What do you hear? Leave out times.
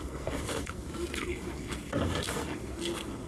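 Fingers mixing and squishing rice with fish curry on a metal plate, close up.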